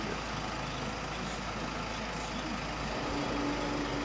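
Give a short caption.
Telehandler engine running steadily.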